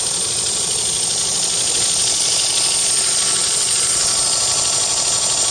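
Knife blade being ground on a running 1x42 belt grinder: a steady, high hissing grind, swelling slightly a few seconds in.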